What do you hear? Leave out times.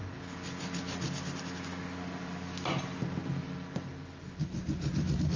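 Serrated knife sawing through an orange on a wooden cutting board: quiet, scratchy rasping strokes, with a few sharp clicks.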